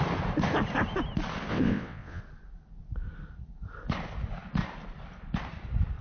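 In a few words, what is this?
shotgun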